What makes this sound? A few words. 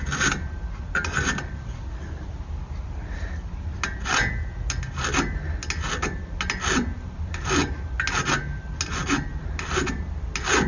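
file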